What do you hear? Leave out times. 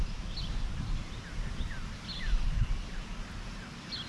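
Songbirds chirping, many short scattered calls, over a steady low outdoor rumble.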